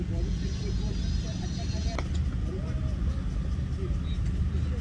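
Outdoor cricket-ground background: a steady low rumble with faint distant voices, broken by a single sharp knock of a cricket ball about two seconds in, on a delivery that yields no run.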